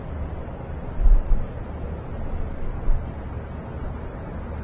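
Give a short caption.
A steady high chorus of crickets and other insects with a fast, even pulsing trill, broken by a few short low thumps.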